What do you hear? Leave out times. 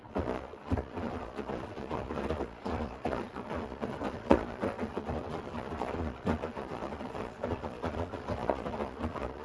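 Bosch Series 6 i-DOS front-loading washing machine drum turning during the wash: wet underwear and socks tumbling and sloshing in the water.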